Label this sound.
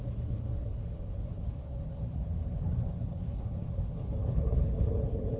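room tone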